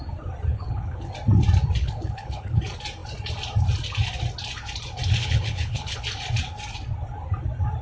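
Fish broth boiling hard in a frying pan on a gas burner: a dense bubbling and popping that thickens in the middle and stops about seven seconds in, over a low rumble.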